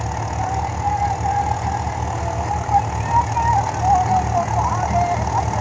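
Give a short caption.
Tractor diesel engines running steadily under field work, among them a Ford 7610's four-cylinder diesel pulling a laser land leveller, a low pulsing throb with a wavering higher whine above it.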